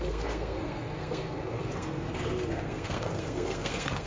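Domestic pigeons cooing in the background, with a few short clicks and rustles as a young pigeon is handled.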